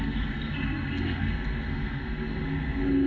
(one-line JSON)
{"title": "Praha, Bělohorská - unused trampole", "date": "2011-06-21 16:55:00", "description": "mic at different position", "latitude": "50.09", "longitude": "14.38", "altitude": "300", "timezone": "Europe/Prague"}